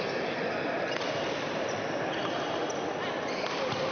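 Badminton doubles rally in a large hall: a few sharp racket strikes on the shuttlecock and short squeaks of shoes on the wooden court floor, over steady crowd chatter.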